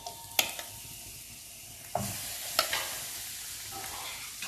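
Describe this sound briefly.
Marinated chicken pieces sizzling in a little hot oil in a non-stick frying pan as they are laid in one after another, with a few short knocks as pieces go down.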